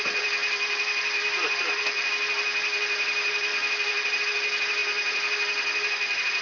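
Cockpit voice recorder audio from a Yak-42D lining up on the runway: the steady whine and hum of the cockpit background, with a fast, even flutter and a faint word about two seconds in.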